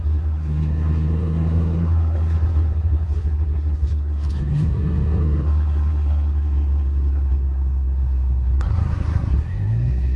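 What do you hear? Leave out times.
Stage 3 Ford Fiesta ST's turbocharged 1.6-litre four-cylinder, breathing through a catless downpipe and 3-inch cat-back exhaust, pulls up through the revs several times, rising in pitch each time. Each time the throttle is lifted, the tuned-in overrun gives strings of rapid crackles and pops from the exhaust.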